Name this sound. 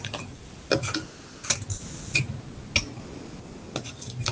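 tape handling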